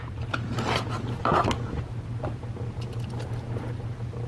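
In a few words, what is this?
plastic packaging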